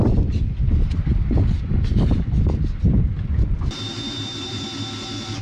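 Wind buffets the microphone for about four seconds. Then a Makita cordless drill runs with a steady whine, spinning a sandpaper-wrapped hole saw to sand a recess around a shower-pan drain, and stops suddenly after about a second and a half.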